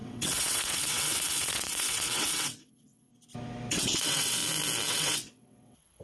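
MIG welder laying two short welds on a steel bracket of a tube frame: two bursts of steady crackling hiss, each about two seconds long, starting and stopping abruptly, with a low electrical hum in between.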